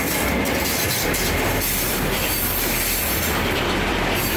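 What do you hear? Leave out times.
Freight train of ore container wagons hauled by two ÖBB electric locomotives rolling past.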